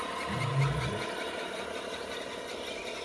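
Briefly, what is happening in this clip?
Truck horn and engine sounds: a held horn tone with several low rumbling bursts.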